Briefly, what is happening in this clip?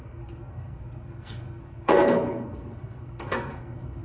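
Intermittent clanks and knocks of parts and tools being handled while brackets are taken off a forklift, each with a short ring.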